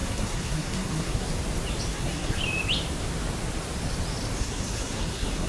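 A bird calls about two and a half seconds in, a short flat note followed by a quick rising sweep, and a fainter high call comes near the end. Underneath is a steady low hum.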